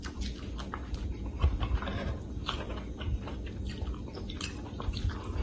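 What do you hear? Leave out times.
A person biting and chewing orange slices off the peel close to the microphone, a run of short wet mouth clicks and smacks.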